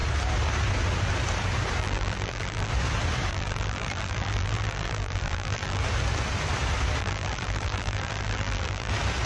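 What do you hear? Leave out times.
Steady rain falling on grass and a puddle, with a low rumble underneath.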